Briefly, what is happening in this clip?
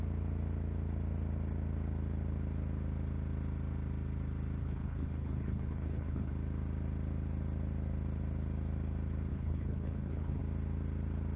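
Ducati Scrambler 1100's air-cooled L-twin engine, breathing through a Termignoni exhaust, running at a steady cruise while riding. The note holds steady.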